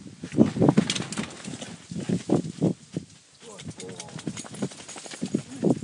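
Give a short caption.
Low, indistinct talking in several short spells.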